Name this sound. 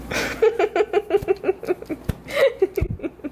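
laughter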